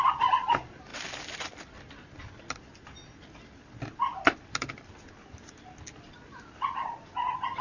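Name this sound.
bird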